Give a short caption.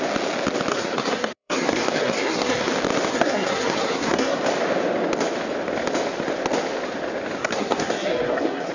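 Fireworks display going off close by: a dense, continuous barrage of rapid pops and bangs.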